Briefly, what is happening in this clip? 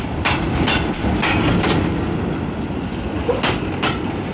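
Train running on jointed track.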